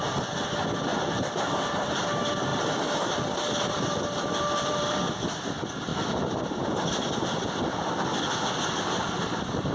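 Passenger train running at speed, heard from beside an open carriage doorway: a steady rumble and rattle of the coaches on the track with rushing air. A faint steady tone sounds through the first half.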